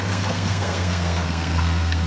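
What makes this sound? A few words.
car engine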